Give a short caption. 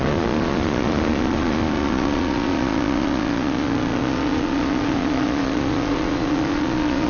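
NASCAR stock car's V8 engine running flat out at high revs, a loud steady drone heard from on board the car at racing speed. Its pitch sags slightly and steps back up a couple of times as the car goes through the banked turns.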